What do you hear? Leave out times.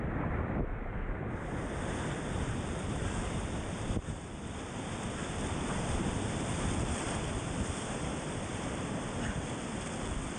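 Class IV whitewater rapid rushing and splashing around a kayak, heard from on the boat.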